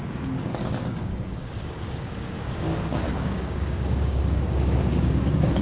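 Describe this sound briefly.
Several performance cars accelerating hard one after another, their engines rising in revs and stepping up through gear changes.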